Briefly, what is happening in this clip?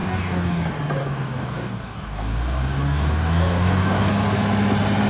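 Caterpillar D6R XL bulldozer's diesel engine running hard while it pushes earth and brush.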